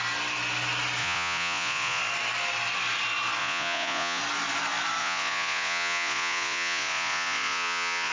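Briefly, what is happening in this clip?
Electric power saw cutting into a wooden door header.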